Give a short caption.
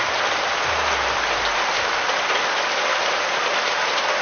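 Heavy rain pouring steadily onto trees and grass, an even hiss.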